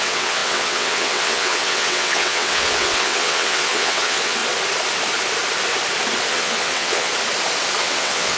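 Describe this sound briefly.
Waterfall rushing steadily: an even roar of falling water that does not change.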